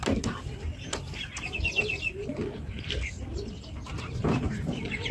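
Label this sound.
metal parts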